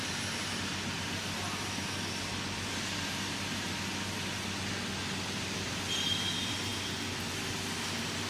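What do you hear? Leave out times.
Automatic TIG seam welding machine welding: a steady hum and hiss from the welding arc and power source over workshop noise.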